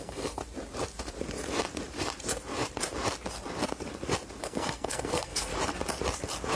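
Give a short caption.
Purple crushed ice being bitten and chewed: a rapid, dense run of crisp crunches and crackles that never lets up.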